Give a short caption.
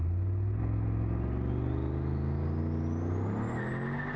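Turbocharged Ford SVT Lightning pickup's V8 accelerating hard, heard from inside the cab: the engine note climbs with a thin rising turbo whistle.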